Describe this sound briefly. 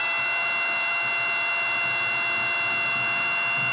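Kobalt cordless drill's motor whining steadily as it drives a toggle-bolt screw through a steel mounting bracket into the wall.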